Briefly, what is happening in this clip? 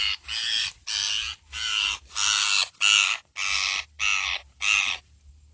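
A parakeet caught in a net screeching as it is handled: about eleven harsh, loud calls in quick succession, with a short break before the last one.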